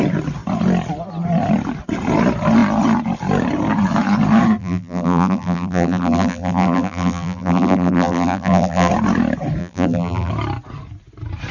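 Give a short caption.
Big cats roaring.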